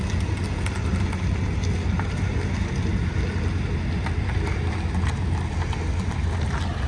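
Pickup truck towing a boat on its trailer across pavement: a steady low rumble with faint scattered clicks and rattles.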